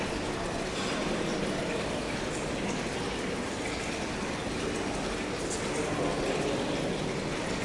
zürich 1 - helmhaus, am brunnen
helmhaus, am brunnen